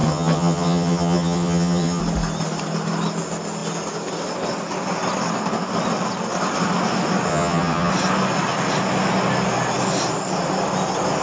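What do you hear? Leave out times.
Insects chirring in a steady, high-pitched continuous drone.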